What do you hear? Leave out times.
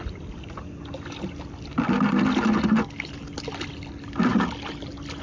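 Water gushing out of a black plastic five-gallon bucket tipped over into shallow water, in two pours.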